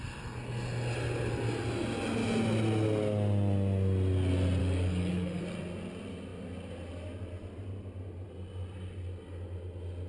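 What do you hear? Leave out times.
Crop-duster airplane's propeller engine flying low overhead.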